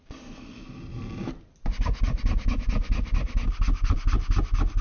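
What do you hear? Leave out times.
Hand-abrading work on a workpiece: irregular rubbing and scraping strokes.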